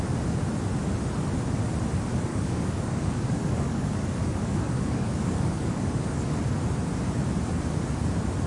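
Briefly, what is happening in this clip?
Steady pink noise: an even, unchanging hiss weighted toward the low end.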